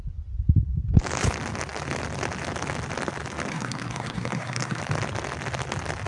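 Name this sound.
rain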